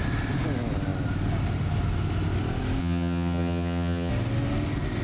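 Royal Enfield Continental GT 650's parallel-twin engine running while riding, its pitch climbing as it accelerates in the second half, with wind rush over the microphone.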